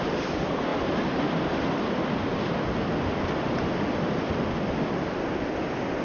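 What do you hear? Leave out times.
Whitewater rapids rushing loudly around a kayak at water level, a steady, dense sound of churning river water.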